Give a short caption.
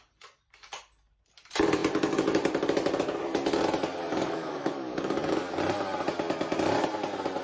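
Old yellow McCulloch two-stroke chainsaw being pull-started: a first pull and a few short sputters.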